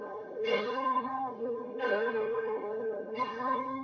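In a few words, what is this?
church bell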